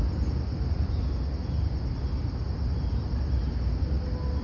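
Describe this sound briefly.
Insects chirring steadily in a constant high drone over a continuous low rumble, with a few faint, short high chirps now and then.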